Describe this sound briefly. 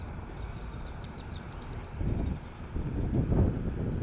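Wind buffeting a handheld camera's microphone.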